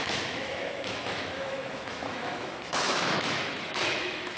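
Volleyball thuds echoing in a gymnasium: a few sharp hits, the loudest about three seconds in, with another about a second later.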